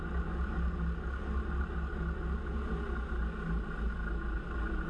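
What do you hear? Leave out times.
Auster J4 light aircraft's four-cylinder Blackburn Cirrus Minor engine and propeller running steadily, with the rush of wind over a wing-strut camera, during a low approach and landing on a grass strip.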